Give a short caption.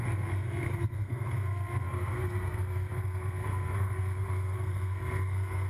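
Mazda MX-5 race car's four-cylinder engine heard from inside the cabin while driving, a heavy low drone with the engine note rising and falling.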